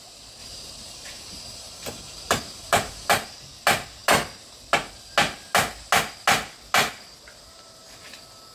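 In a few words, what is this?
tool strikes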